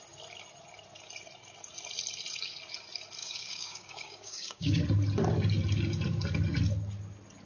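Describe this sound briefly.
Kitchen tap running into a steel bowl of chopped poi (Malabar spinach) leaves in a stainless-steel sink.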